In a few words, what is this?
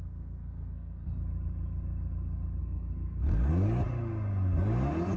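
car exhaust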